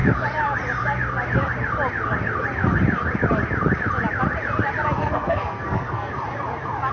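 Car alarm sounding and cycling through its tone patterns. A fast rising-and-falling warble, about four cycles a second, changes near the end back to repeated falling sweeps, with street noise underneath.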